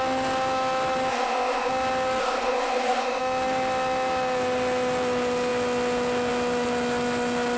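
Electric pusher motor and propeller of a Funjet RC plane running at steady power in flight, a constant whine with no change in pitch. A low, uneven rumble starts near the end.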